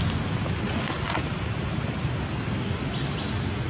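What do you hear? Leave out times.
Steady low background rumble.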